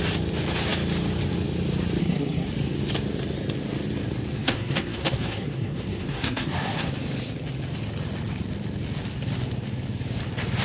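Thin black plastic bag crinkling and rustling in scattered crackles as it is handled, over a steady low background noise.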